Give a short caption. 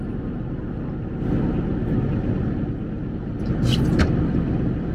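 Sherp ATV's diesel engine idling steadily, a low hum.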